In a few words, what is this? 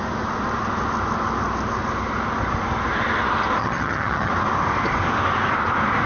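cricket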